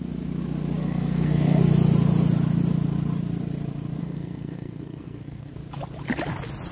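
An engine passing by: a low, steady motor hum swells to its loudest about one and a half seconds in, then fades away. A few light clicks near the end.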